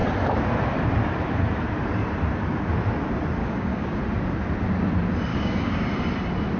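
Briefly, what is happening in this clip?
Metrovagonmash metro train rolling along an elevated viaduct.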